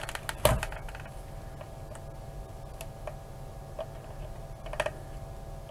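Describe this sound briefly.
Irregular plastic clicks and taps from handling a PowerFix KH3322 handheld multimeter and its test leads, with its buttons and range switch being worked: a flurry of clicks early.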